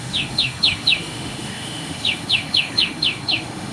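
A bird calling in rapid series of short, high, descending notes, about four a second. There are two runs with a pause of about a second between them.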